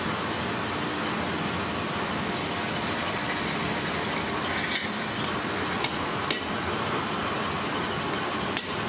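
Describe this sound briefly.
Steady rushing noise of a blacksmith's forge running.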